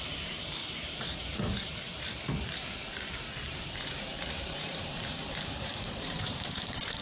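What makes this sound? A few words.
spray can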